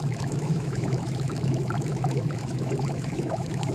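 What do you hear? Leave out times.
Liquid bubbling steadily in a large glass jar heated over a charcoal fire, a continuous watery rush over a low, even hum.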